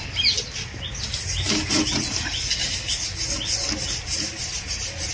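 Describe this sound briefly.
Rapid, even rubbing and scraping strokes as a fresh coat of clay-cement-sand plaster is smoothed over a mud stove (chulha).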